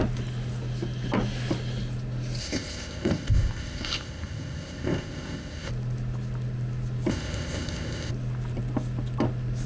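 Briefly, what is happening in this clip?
Scattered light clicks and taps from handling a red-and-black power cable as it is fed through a plastic compressor housing, over a steady low hum.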